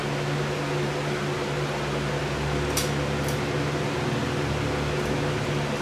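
Steady hum of an electric fan running, with a low droning tone under it. A few faint light clicks come through a little past the middle and near the end.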